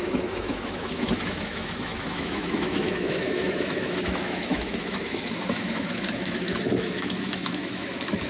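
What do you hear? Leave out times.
Model MH4 steam locomotive running with its mixed train on layout track: a steady mechanical whirr of the model's motor and gearing with the wheels rolling on the rails.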